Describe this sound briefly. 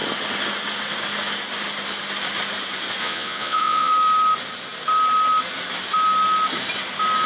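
Diesel engines of heavy earthmoving machines running steadily.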